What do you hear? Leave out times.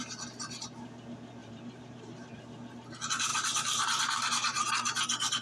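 Manual toothbrush scrubbing teeth.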